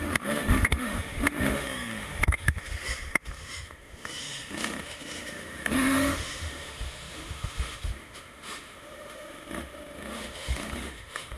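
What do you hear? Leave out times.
Motocross bike engine revving up and down through a lap.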